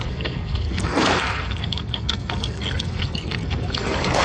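Shallow lake water sloshing and splashing as a scoop is dipped and dragged among pebbles, with small stones clicking against each other and the scoop; two louder splashes, about a second in and near the end.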